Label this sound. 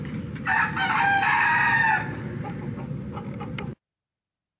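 rooster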